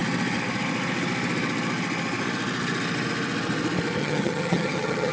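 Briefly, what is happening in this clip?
Motorboat engine running under way over a steady rushing noise.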